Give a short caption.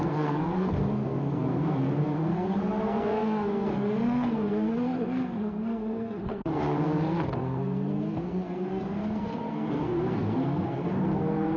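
Rallycross car engine revving up and down over and over.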